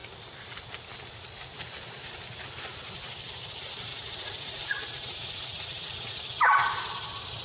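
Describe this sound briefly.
A dog barking off and on.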